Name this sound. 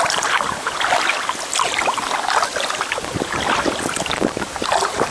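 kayak paddle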